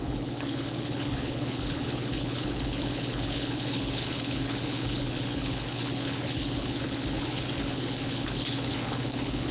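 Buttered donut halves sizzling and frying on a hot stovetop grill pan, a steady hiss over a low hum, with a couple of faint clicks near the end.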